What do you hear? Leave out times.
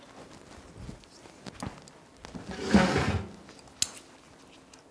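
Knocks, thuds and handling noises of someone fetching and handling a length of electrical wire in a small room.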